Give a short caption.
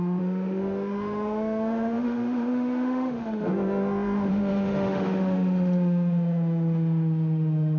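Honda K-series four-cylinder engine heard from inside the cabin during a full-throttle 3rd-to-4th gear pull.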